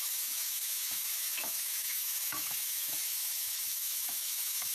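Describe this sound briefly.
Mushrooms sizzling steadily in oil and soy sauce in a stainless steel skillet, with a wooden spoon knocking and scraping against the pan as they are stirred.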